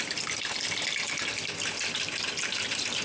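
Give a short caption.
Beef broth pouring from a carton into a cast iron Dutch oven of short ribs: a steady trickling and dripping with a dense patter of small crackles.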